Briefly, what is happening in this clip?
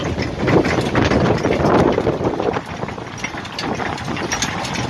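Tractor engine running steadily while towing a trailer along a road, with frequent knocks and rattles from the trailer.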